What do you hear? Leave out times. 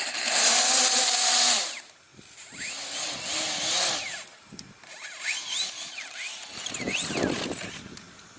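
Brushless electric motor and propeller of a small RC aerobatic plane revving up and down in about five short bursts, its whine gliding in pitch, the first and longest burst the loudest. The throttle is being worked forward and in reverse thrust through a BLHeli ESC set to two-way mode.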